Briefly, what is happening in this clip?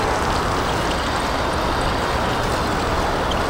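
Steady rushing noise of wind and moving air heard from a bicycle being ridden in a strong wind.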